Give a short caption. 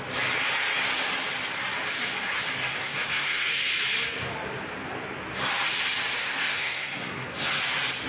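Compressed air hissing steadily over a low machine hum.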